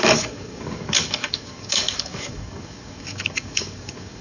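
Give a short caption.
Small plastic parts of a Bandai Super Minipla Voltron kit clicking as they are pulled apart and handled.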